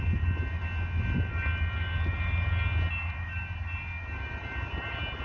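Union Pacific diesel freight locomotives approaching with a low, steady rumble, while a grade-crossing warning bell rings continuously as a steady high-pitched ringing over it.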